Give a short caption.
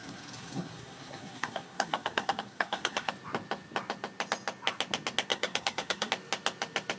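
A ceramic floor tile being tapped down into its mortar bed.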